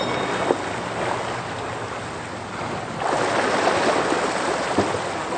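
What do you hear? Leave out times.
Steam tug underway at low speed: a rushing wash of water with gusts of wind on the microphone and a few light clicks.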